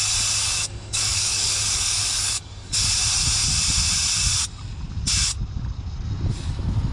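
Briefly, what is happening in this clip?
Air hissing out of a car tyre through a tyre deflator with a dial gauge, airing the tyre down, with three short pauses in the flow.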